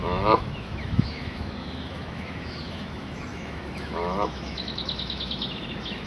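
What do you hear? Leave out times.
Canada geese giving short honking calls, four in all, the last one the loudest.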